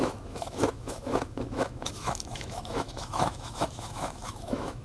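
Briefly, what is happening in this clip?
Close-up biting and chewing of fluffy blue frost-ice: many crisp crunches in quick succession.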